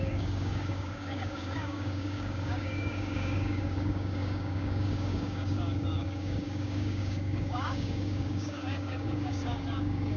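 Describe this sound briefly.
A small motorboat's engine running steadily under way, a constant low drone with a few steady higher tones, over the rush of water and wind.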